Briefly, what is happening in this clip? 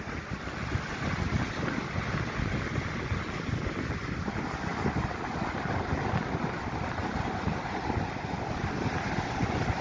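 Ocean surf breaking on a sandy beach, a steady wash of rolling waves, with wind buffeting the microphone.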